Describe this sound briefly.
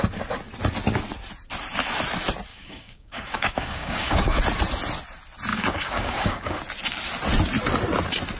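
Bubble wrap rustling and crinkling as hands unwrap a parcel in a cardboard box, in uneven handfuls with short pauses.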